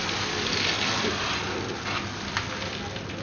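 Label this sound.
foam balls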